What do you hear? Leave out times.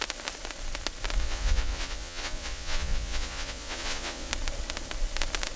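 Patriot Sticks stickless sparkler burning.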